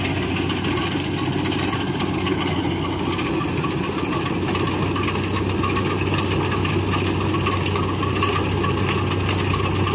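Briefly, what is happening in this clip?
Kubota combine harvester running steadily as it cuts and threshes lodged rice, its diesel engine making a constant deep hum under the rattle of the cutting and threshing works.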